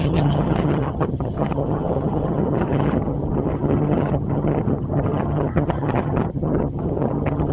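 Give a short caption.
Wind buffeting the microphone over the steady rush of a thin waterfall splashing onto rock.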